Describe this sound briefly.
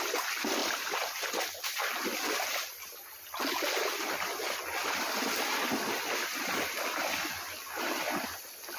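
Water splashing and sloshing as a person wades through knee-deep floodwater, in a continuous irregular run of surges.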